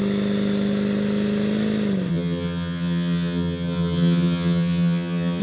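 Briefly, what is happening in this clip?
2002 Chevy Silverado's 6.6-litre Duramax V8 turbo-diesel held at high revs as the stuck truck tries to pull out of the mud.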